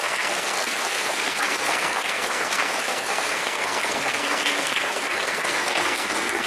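A large audience of schoolchildren applauding, starting suddenly and keeping up steadily.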